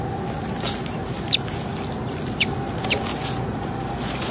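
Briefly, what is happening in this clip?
Dry twigs and pine needles of a hawk's nest crackling and snapping as the bird shifts and steps across it, with a few sharp snaps.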